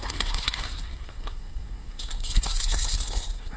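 A hooked peacock bass thrashing and splashing at the water's surface, in two spells of splashing.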